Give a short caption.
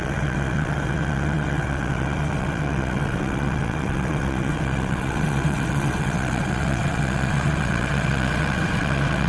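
An engine idling steadily, its pitch and loudness unchanging throughout.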